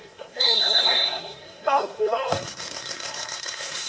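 A referee's whistle blown once, steady and shrill for about a second, over shouting voices of players and spectators. About two and a half seconds in comes a single sharp thud, followed by a noisy stir of voices.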